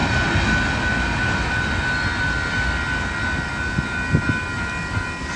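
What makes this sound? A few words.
freight train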